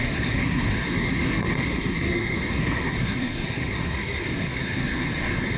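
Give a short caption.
KTM 950 Super Enduro's V-twin engine running steadily under way on a dirt road.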